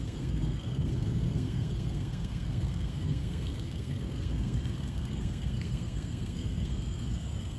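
Heavy rain falling steadily, with a continuous low rumble beneath it.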